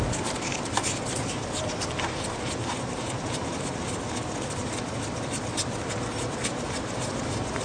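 Small scratchy clicks of a Mk4 Volkswagen Golf oil pressure switch being turned into its threaded port by hand, over a steady low background hum. A dull thump comes right at the start.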